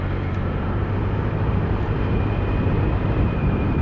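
Motorcycle engine running steadily while riding, with wind and road noise.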